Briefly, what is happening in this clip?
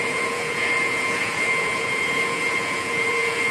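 SHXJ1800 CNC single wire saw cutting a stone block: the diamond wire runs steadily through the cut under water spray, a continuous hiss with a steady whine held at several pitches.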